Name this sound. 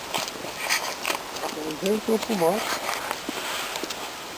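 human voice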